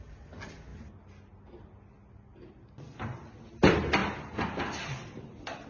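A sharp bang about three and a half seconds in, followed by a run of smaller knocks and clatter over the next two seconds, like a door or cupboard being banged.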